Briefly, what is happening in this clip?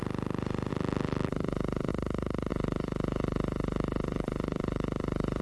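Steady hum and hiss of an old film soundtrack with no recorded sound on it, broken by small clicks at the splices where the shots change.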